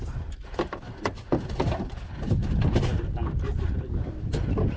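Water slapping against a small aluminium boat's hull, with scattered sharp knocks and clicks over a steady low rumble.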